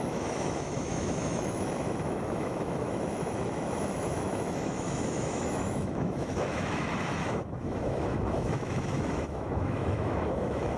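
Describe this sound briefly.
Wind rushing over the camera's microphone during wingsuit freefall: a loud, steady roar of air whose tone shifts now and then as the flier moves.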